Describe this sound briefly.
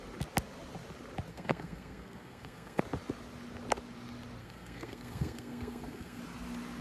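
Bicycle rolling along a concrete street.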